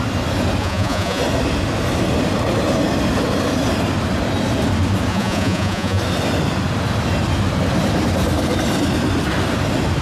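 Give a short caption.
Double-stack intermodal well cars of a fast freight train rolling past close by: a steady heavy rumble of steel wheels on rail with clickety-clack over the joints, swelling and easing as the cars go by, with a few faint squeals now and then.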